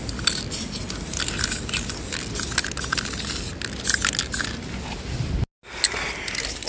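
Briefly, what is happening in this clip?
Aerosol spray paint can hissing in a long series of short bursts with brief pauses between them as a tag is sprayed. Earlier there is rougher scraping and handling noise.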